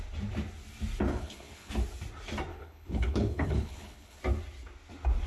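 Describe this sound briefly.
Irregular light knocks and thumps against wood, about nine of them, with rubbing in between: the sound of hands working over cabinetry during cleaning.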